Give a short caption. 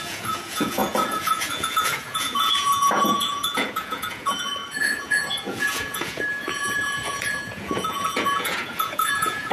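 A flock of sheep crowding and eating at a metal feed trough: scattered knocks and rustling as they jostle and feed, with brief high ringing tones now and then.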